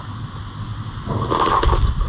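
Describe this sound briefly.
A Netherland Dwarf rabbit digging at a corrugated-cardboard cat-scratch toy.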